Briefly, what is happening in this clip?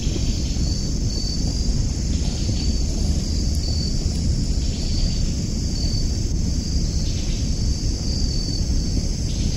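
Crickets chirping in a steady, faint, high-pitched chorus.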